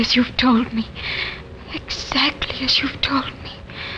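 Voices whispering in short, broken phrases.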